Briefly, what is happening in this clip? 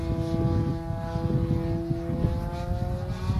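Electric RC Super Decathlon's D-Power 40-06 brushless motor and propeller whining in flight.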